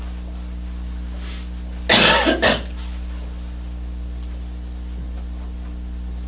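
A person coughing, two quick coughs about two seconds in, over a steady low electrical hum.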